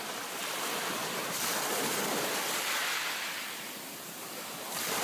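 Small waves washing up a pebble beach: one surges in about one and a half seconds in and ebbs away, and the next arrives near the end.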